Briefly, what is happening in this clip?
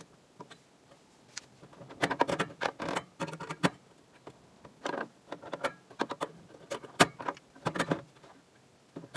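Chrome sockets clinking and clicking as they are pulled off and pushed onto metal socket rails in a steel toolbox. The sharp taps come in clusters with short pauses between them.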